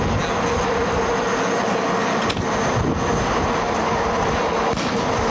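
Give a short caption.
Helicopter flying low overhead: a steady engine-and-rotor noise with a fluttering low beat and a held whine, with a few faint sharp cracks.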